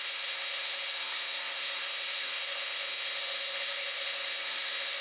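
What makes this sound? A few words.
cordless drill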